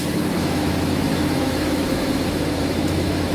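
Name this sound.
machinery hum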